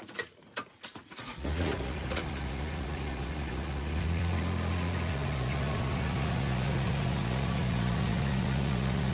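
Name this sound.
utility vehicle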